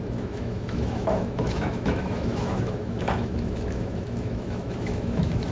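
Silicone spatula stirring thick vegetable soup in a stainless steel pot: wet sloshing and squelching, with a few light knocks of the spatula against the pot, over a low steady hum.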